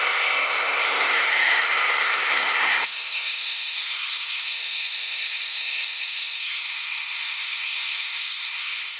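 Corded circular saw cutting through glued-up MDF. Its whine sags slightly in pitch as the blade works through the board, then changes abruptly about three seconds in to a thinner, higher running sound as the cut goes on.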